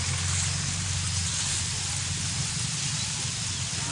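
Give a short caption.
Low, steady wind rumble on the microphone.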